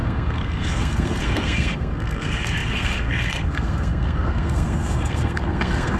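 Fishing reel being wound in repeated bursts of about a second, bringing in a hooked fish on a bent rod, over a steady low rumble of wind on the microphone.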